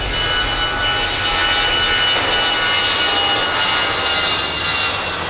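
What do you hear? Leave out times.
Airbus A320 jet airliner's engines at takeoff power: a steady high whine over a broad rushing noise as the aircraft rolls, lifts off and climbs away.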